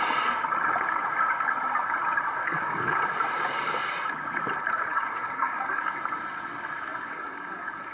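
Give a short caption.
Underwater sound through a camera housing.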